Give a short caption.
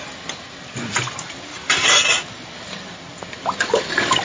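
Water pouring in a stream into a hot steel kadai of fried masala gravy.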